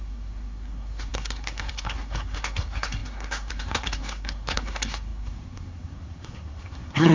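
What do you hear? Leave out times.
Miniature dachshund growling in a series of short, low bursts, with faint clicks and scrapes of it scrabbling about before the growls start.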